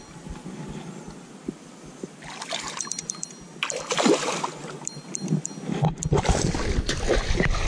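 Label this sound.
fish splash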